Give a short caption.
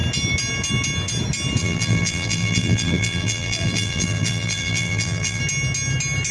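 Grade-crossing warning bells ring rapidly and steadily as the gates are down. A Metra commuter train approaches with a low rumble that grows louder.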